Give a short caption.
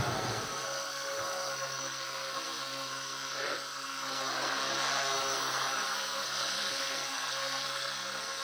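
Align T-REX 250 mini electric RC helicopter in flight: the brushless motor and main rotor give a steady high whine.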